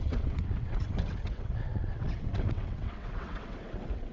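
Wind buffeting the camera microphone as a mountain bike rides a rough dirt and rock trail, with a steady low rumble and frequent small clicks and knocks from the bike rattling over the ground.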